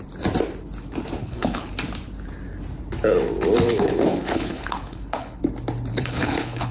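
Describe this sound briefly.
Utility knife slicing through the tape and edge of a cardboard box, with irregular clicks, scrapes and crinkles as the box is handled.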